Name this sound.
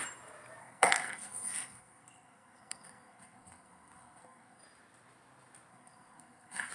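plastic cup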